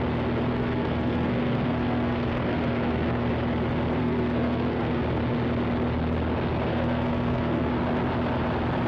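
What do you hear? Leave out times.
Piston engine and propeller of a light aerobatic biplane running steadily at cruise power, heard from inside its cockpit as a loud, even drone with a constant low hum under heavy wind and propeller-wash noise.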